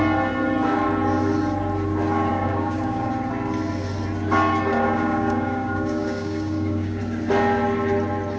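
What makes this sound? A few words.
church bell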